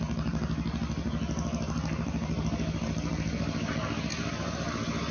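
A motor vehicle's engine idling steadily with a low, even throb, and a single faint click about four seconds in.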